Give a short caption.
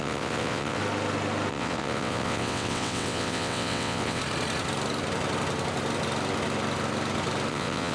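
Briggs & Stratton single-cylinder four-stroke lawnmower engine running steadily, left alone with one of its governor springs missing and a freshly fitted carburettor diaphragm and gasket.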